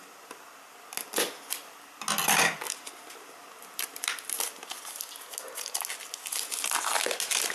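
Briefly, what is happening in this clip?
Clear plastic shrink wrap being picked at and pulled off a small cardboard box: scattered crinkles and clicks.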